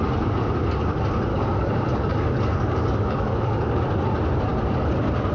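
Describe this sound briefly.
Bizon Z056 combine harvester running steadily, its diesel engine and machinery making a continuous heavy drone with scattered rattles.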